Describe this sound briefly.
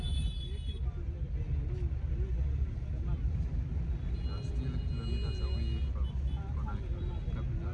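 Steady low rumble of a vehicle's engine and road noise heard from inside the cab while driving, with indistinct voices over it.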